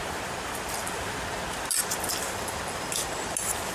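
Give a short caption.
Metal fork clicking and scraping against a plate while gathering noodles: a handful of sharp ticks.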